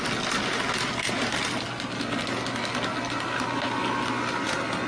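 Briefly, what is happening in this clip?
HO-scale model trams running on their track: small electric motors whirring, with rapid fine clicking from the wheels on the rails.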